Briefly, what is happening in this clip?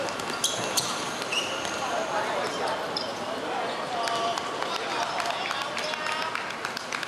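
Players calling out to each other during a five-a-side football game, with the thud of the ball being kicked and bouncing on the hard court every so often.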